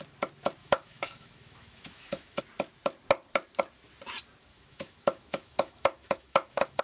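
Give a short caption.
Meat cleaver chopping on a thick round wooden chopping block. Light, quick cuts come first.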